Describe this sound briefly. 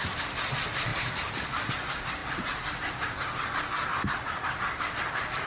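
PKP Ol49 steam locomotive working away with its train: steam hissing in quick, even pulses, with a few sharp knocks of wheels on the rails. It fades as the train draws off.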